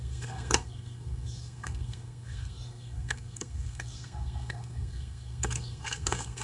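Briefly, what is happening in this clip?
Metal spoon stirring slime in a small plastic tub: scattered clicks and scrapes as the spoon knocks against the container, over a steady low hum.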